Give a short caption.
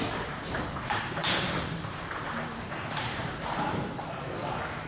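Table tennis balls being struck by paddles and bouncing on tables: quick, irregular sharp clicks from rallies.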